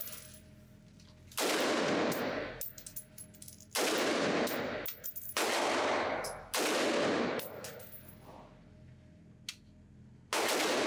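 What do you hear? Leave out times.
Noveske Infidel Gen. 4 AR-15 rifle (5.56 mm) fired semi-automatically in slow, deliberate bench-rest shots.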